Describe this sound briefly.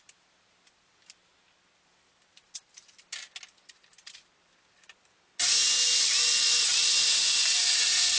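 Circular saw cutting through a plywood sheet along a clamped aluminium straightedge guide.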